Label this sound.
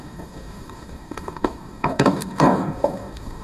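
charging connector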